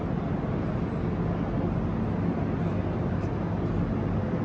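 Steady noise of a crowd of travellers walking and pulling wheeled suitcases across the hard floor of a large station hall.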